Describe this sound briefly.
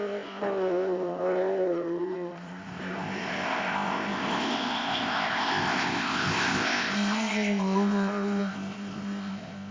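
Citroën Saxo N2 rally car's four-cylinder engine revving hard through corners on a tarmac stage, its pitch rising through the gears and dropping sharply on lift-off and downshifts. The pass repeats several times as the shots change.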